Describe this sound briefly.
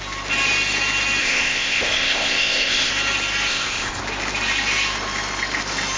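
Belt-driven sawmill machinery running: flat drive belts and pulleys turning, with a steady whine and hiss.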